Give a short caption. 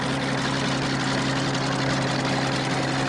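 Bulldozer engine running steadily as the machine pushes snow with its blade.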